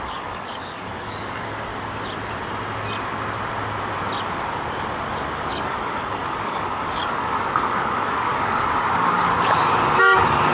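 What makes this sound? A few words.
car engine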